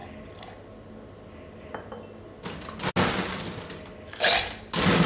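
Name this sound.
cocktail shaker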